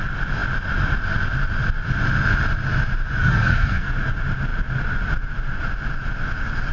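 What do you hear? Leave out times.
Yamaha YZF-R125's single-cylinder 125 cc engine running at a steady cruising speed through a road tunnel, mixed with wind on the microphone and road rumble.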